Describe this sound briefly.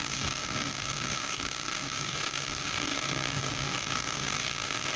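Electric arc welding.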